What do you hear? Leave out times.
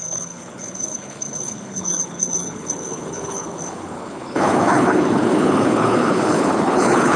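A thin, high, wavering insect trill runs through most of the first two thirds.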